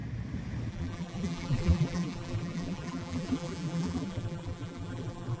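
Mediterranean sea surf washing steadily onto a rocky shore, with a light low wind rumble on the microphone; the wash swells a little about one and a half seconds in.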